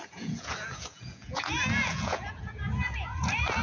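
Children's voices calling and shouting, starting about one and a half seconds in, with low thumps of handling noise beneath.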